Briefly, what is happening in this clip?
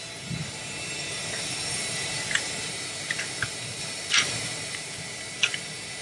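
A passport booklet being handled and its pages turned.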